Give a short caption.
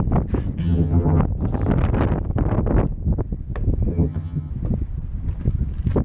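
Wind buffeting an action camera's microphone in a constant low rumble, with scattered footsteps and knocks on gravel and a wooden deck.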